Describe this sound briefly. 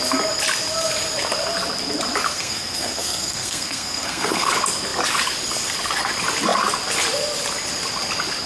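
Water splashing and trickling around a small wooden boat, with scattered light knocks, over a steady high-pitched insect drone.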